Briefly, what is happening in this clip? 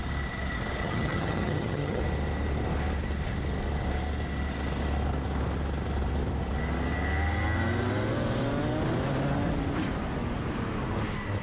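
Kart engine running under throttle on a dirt track, heard from the driver's helmet.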